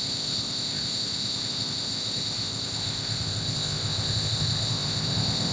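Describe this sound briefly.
A steady, high-pitched chorus of insects trilling without a break.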